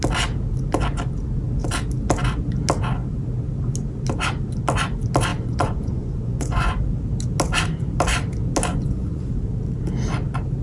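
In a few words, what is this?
scratch card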